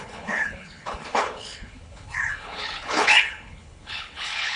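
Flock of macaws squawking: a string of short harsh calls one after another, the loudest about three seconds in.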